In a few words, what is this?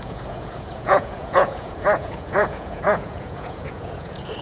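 dog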